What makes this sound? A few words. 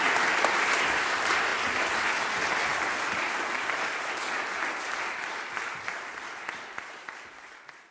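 applause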